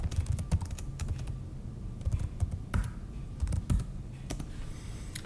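Typing on a computer keyboard: a run of quick key clicks, with two louder keystrokes about two and a half and three and a half seconds in.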